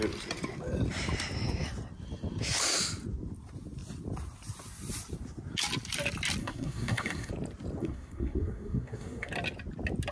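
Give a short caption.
Water sloshing and trickling as a hand works in an icy tire stock tank, with a few sharp knocks and clicks along the way.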